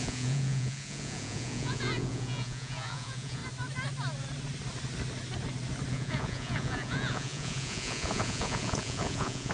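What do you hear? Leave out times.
Passenger speedboat under way: its engine holds a steady low drone over rushing water and wind buffeting the microphone, with people's voices breaking in now and then.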